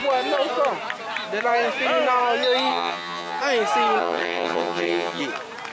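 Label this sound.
voices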